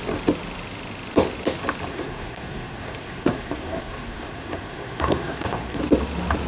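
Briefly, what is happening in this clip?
Lock-picking in a brass padlock: a narrow hook and tension wrench working the pins in the keyway, giving faint, irregular small metallic clicks, some in quick little clusters.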